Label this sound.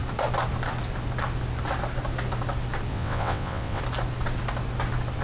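puzzle cube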